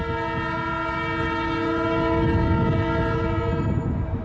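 Diesel locomotive air horn of an approaching EMD SD40-2 freight locomotive, one long chord-like blast that holds steady for nearly four seconds and then stops, over a low rumble.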